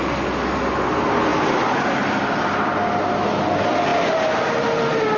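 Heavy lorries passing at motorway speed: steady tyre and engine noise, with the engine note sliding down in pitch as a truck goes by, about halfway through and again near the end.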